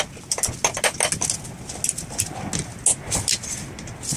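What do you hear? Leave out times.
Irregular metallic clicks, clinks and knocks of hand tools and loose parts being handled in a car's engine bay, from work undoing the screws and hoses of a diesel engine's EGR valve to remove it.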